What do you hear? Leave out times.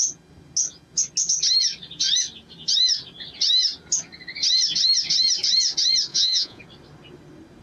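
Male olive-backed sunbird singing.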